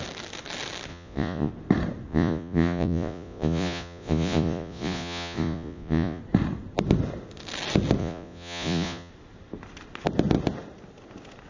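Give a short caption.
Fireworks display: a rapid, irregular series of bangs from aerial shells bursting, with stretches of hissing between them.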